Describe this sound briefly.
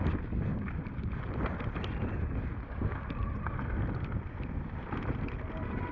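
Wind buffeting the microphone of a mountain bike ridden fast down a rocky gravel trail, with tyres rolling over loose stones and many sharp rattles and clicks from the bike over the bumps.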